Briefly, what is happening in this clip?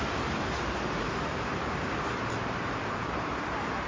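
Steady street traffic noise.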